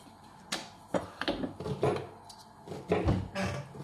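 Kitchen items being handled around a stainless steel mixing bowl: a string of light, sharp clicks and knocks, several a second apart, some with a brief ring.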